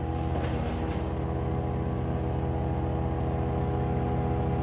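Ravenger wood chipper's 18-horsepower engine running steadily, with a brief burst of noise about half a second in.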